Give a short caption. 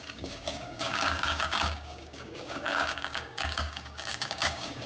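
Dry instant noodle blocks being crushed by hand in a plastic bowl.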